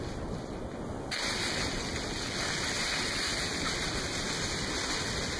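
A cardboard shipping box being opened by hand: a single sharp snap about one and a half seconds in, then steady rustling of cardboard flaps and bubble wrap.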